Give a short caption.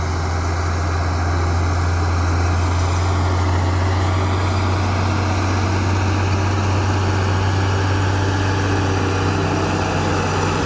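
Komatsu D53A crawler bulldozer's diesel engine running steadily with a strong low drone as it pushes soil with its blade.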